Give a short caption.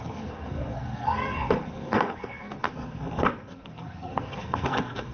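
Hand tools handled against a moulded plastic tool case: a scattered series of sharp clicks and knocks.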